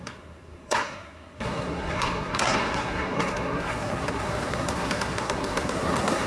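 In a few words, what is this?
skateboard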